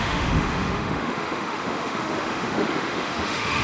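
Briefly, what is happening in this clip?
Steady airport apron noise: aircraft and ground vehicles running at a distance.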